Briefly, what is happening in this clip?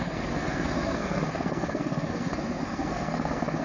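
US Coast Guard MH-60T Jayhawk helicopter hovering close by.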